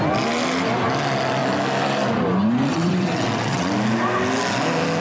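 Engines of several mid-size demolition derby cars revving at once, each rising and falling in pitch and overlapping, loud and continuous.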